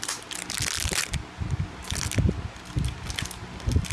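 Toy packaging crinkling and crackling as it is pulled open and handled by hand, in irregular bursts that are densest about a second in.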